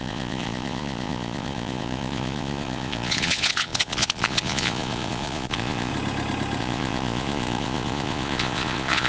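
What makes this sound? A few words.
car tyre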